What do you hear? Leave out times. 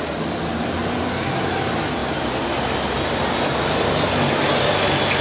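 City bus driving past on the street.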